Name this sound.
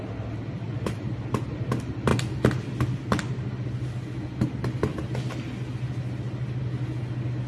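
garden trowel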